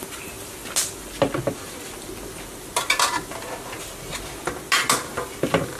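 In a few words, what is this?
kitchen utensils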